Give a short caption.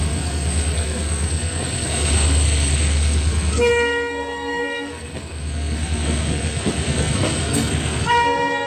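Diesel locomotive horn sounding again and again as a warning to people crossing the tracks: a short blast.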